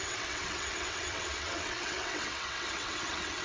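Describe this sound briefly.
Dremel rotary tool motor running steadily at low speed, holding the clamped ends of the coil wire.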